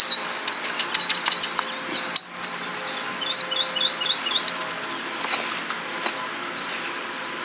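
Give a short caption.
Songbirds chirping, many short high notes repeated in quick runs.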